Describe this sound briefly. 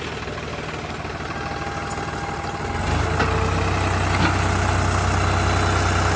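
Sonalika 35 DI RX tractor's diesel engine running steadily under load while it raises the hydraulic tipping trailer to dump its load of soil.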